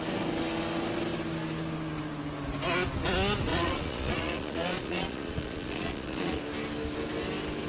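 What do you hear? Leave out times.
Motorcycle engines running at a steady speed.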